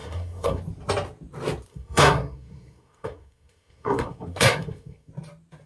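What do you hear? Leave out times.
Thin metal top of a large Civil Defense food can being bent and peeled back by hand along its cut edge: a run of sheet-metal crinkles and clicks.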